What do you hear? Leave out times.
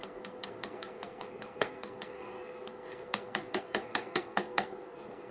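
Small plastic spoon tapped rapidly against the rim of a plastic bowl, knocking thick pink slime colourant off into the bowl. The light clicks come in three quick runs.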